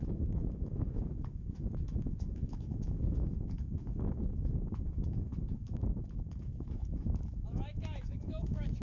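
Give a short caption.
Horse's hooves clip-clopping on a wet stony track, heard as a string of small knocks over a steady low rumble of wind on the microphone.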